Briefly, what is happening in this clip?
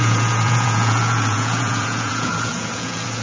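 Diesel engine of a trailer-mounted concrete pump running steadily with an even hum.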